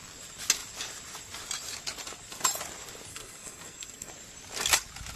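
A few light, sharp clicks or knocks, about a half, two and a half and four and a half seconds in, over a low steady rumble, with a short squeak that rises and falls right at the start.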